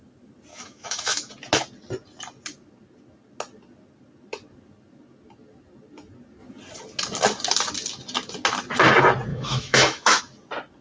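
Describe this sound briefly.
Football trading cards and their cellophane pack wrappers being handled.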